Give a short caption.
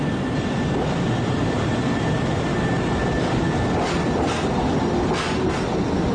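Electric trains running along a station platform.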